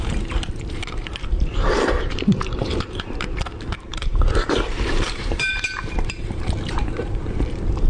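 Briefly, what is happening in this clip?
Close-up eating sounds of spicy beef bone marrow: wet chewing and slurping of soft marrow and tendon, with a metal spoon scraping and clinking against the bone and the ceramic bowl.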